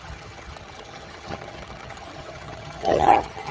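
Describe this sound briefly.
Steady rain falling on a plastic-sheet roof.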